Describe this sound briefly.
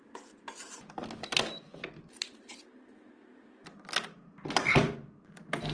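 Capsule coffee machine being handled, with a series of plastic clicks and knocks as its lever is opened and shut.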